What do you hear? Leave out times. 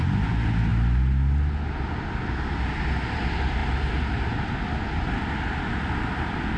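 Steady noise of heavy traffic on a wide city avenue.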